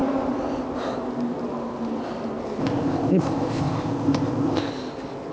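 A steady low hum of indoor background noise, with a short voiced "hmm" about three seconds in.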